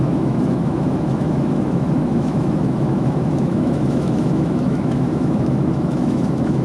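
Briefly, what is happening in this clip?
Steady drone of a jet airliner's engines and airflow heard inside the passenger cabin in flight.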